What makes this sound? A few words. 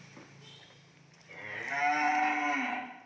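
cow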